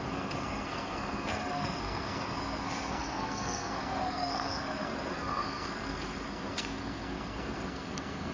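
Skoda low-floor tram coasting to a stop, its electric drive humming steadily while a whine falls slowly in pitch as it slows. A few sharp clicks and brief high squeaks come from the wheels on the rails.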